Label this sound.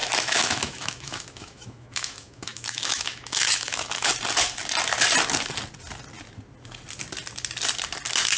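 foil wrapper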